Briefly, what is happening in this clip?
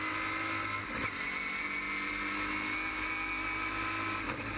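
LS6 V8 of a race stock car running hard, heard from inside the stripped cockpit.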